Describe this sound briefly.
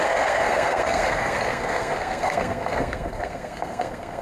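Volkswagen Touareg SUV driving past through a wet, muddy track.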